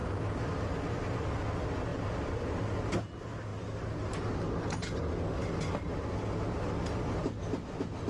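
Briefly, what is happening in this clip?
Steady drone of the AC-130J's turboprop engines heard inside the aircraft's cabin.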